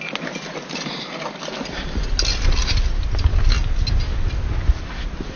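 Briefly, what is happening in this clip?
Climbing gear clinking and scraping on rock as a climber moves up, in scattered clicks.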